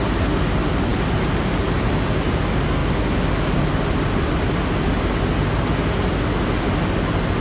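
A pair of 380 V three-phase vibration motors with eccentric weights, running on a machine frame: a steady, loud, even noise with no clear pitch and no change in level.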